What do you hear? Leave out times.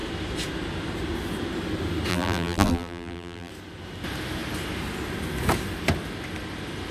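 Doors and tailgate of a Hyundai i20 hatchback being handled: four sharp thumps spread through a steady low rumble. The third thump is the loudest, and the rumble drops briefly right after it.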